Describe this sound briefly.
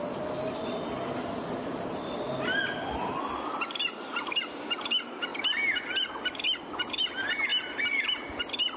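Birds calling: a slow rising note.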